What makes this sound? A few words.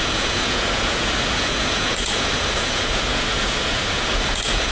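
computer mouse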